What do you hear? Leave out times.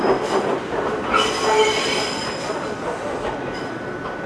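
Ichibata Electric Railway electric train rolling slowly over the station tracks, its wheels squealing in short high-pitched spells over a rumble and clatter.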